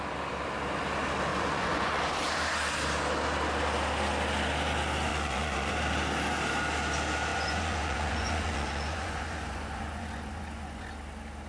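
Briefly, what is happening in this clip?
Heavy diesel trucks, among them a MAN articulated lorry, and cars passing close by on a highway. Engine and tyre noise swells and fades as each vehicle goes past.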